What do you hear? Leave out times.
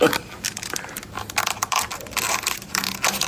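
A pack of small gooseneck model lights being torn open by hand: an irregular string of crinkling, tearing and clicking packaging sounds.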